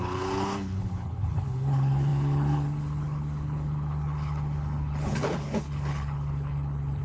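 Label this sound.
car engine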